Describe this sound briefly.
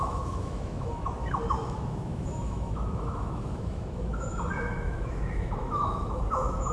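Wild birds calling.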